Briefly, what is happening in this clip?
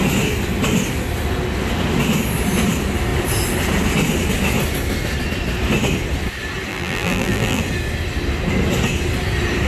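Autorack freight cars rolling past close by: a steady rumble and clatter of steel wheels on rail, pulsing in a regular rhythm as the wheel sets go by.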